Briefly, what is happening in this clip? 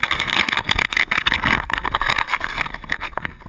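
A loosely strapped GoPro rubbing and knocking against a dog's fur and body as the dog moves, a dense run of rapid scrapes and clicks that eases briefly a few times.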